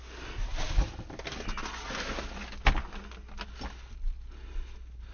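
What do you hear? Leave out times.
Handling noise from plumbing work: scraping, rustling and irregular sharp knocks as plastic pipe and debris are moved about.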